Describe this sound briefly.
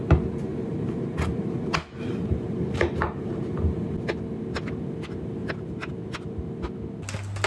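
Kitchen knife chopping a zucchini on a wooden cutting board: irregular sharp knocks of the blade striking the wood.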